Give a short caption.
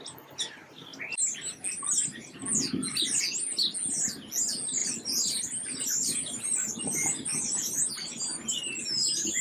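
Small songbirds chirping and twittering: a dense stream of high, thin, quick calls, several birds overlapping one another.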